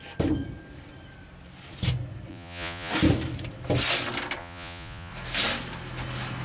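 Straw broom sweeping the rusty ribbed steel bed of a 1999 Daewoo truck: several separate scratchy swishes of bristles across the metal.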